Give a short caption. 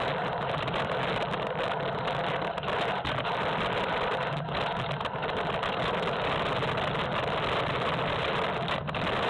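Wind rushing over a mountain bike camera's microphone, with jolting rattle from the rough trail, during a downhill run.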